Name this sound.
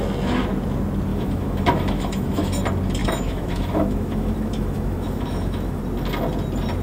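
drone engine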